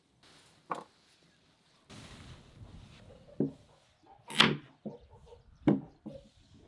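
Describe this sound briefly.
A knife chopping carrots on a wooden cutting board in irregular sharp knocks.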